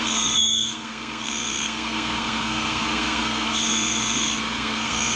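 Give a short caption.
Tool and cutter grinder running steadily while the carbide tip of a hand scraper is ground. Each pass of the blade across the wheel gives a short, high-pitched grinding whine.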